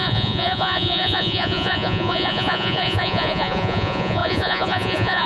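Speech: a woman and others around her talking, with overlapping voices, over a steady low rumble of street traffic.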